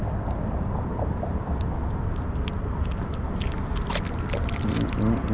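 Thin clear plastic bag crinkling in a run of quick crackles as it is pulled off a new wheel center cap by hand. A steady low rumble runs underneath.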